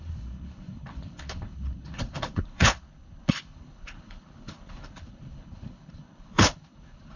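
A staple gun firing twice, about four seconds apart, driving staples through plywood into a wooden boat hull's framing, with lighter taps and clatter of handling between the shots.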